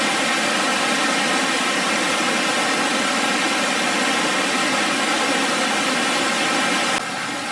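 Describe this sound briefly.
Steady rush of falling water from Purakaunui Falls, a three-tiered cascading waterfall.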